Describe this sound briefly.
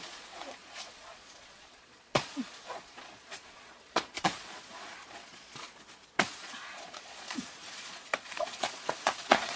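A hand blade chopping into a banana plant's fibrous stalk to cut down a bunch.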